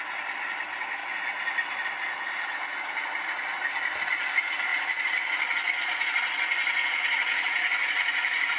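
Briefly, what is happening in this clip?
Class 47 diesel engine sound from a Zimo ZS47A sound decoder in a model locomotive, played through small bass-reflex speakers while the model runs: a steady, rattly engine note that sounds thin, with little bass.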